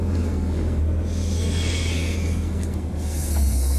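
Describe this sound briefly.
Heavy diesel engine of construction machinery running steadily.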